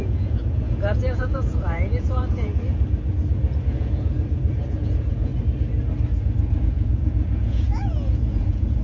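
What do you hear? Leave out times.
Passenger train coach interior: a steady low rumble from the running train, with people talking over it.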